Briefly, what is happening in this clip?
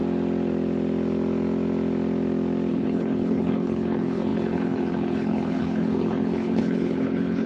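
2022 Can-Am Outlander Max XT 850 ATV on Apache 360 LT tracks, its V-twin engine running at a steady cruising speed with a constant drone.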